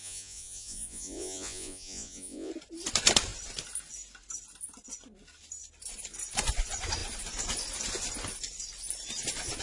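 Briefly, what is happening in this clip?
Domestic pigeons cooing in a loft, low wavering coos repeating over and over. Several sudden loud knocks cut through the cooing.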